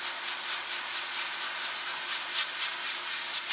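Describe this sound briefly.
Metro Vac Master Blaster 8 HP high-velocity dog blower running, a continuous hiss of rushing air with a steady motor hum under it through the first part, as it blows loose undercoat out of a shedding Siberian husky's coat. The air noise swells and dips in places, with a few sharp clicks scattered through.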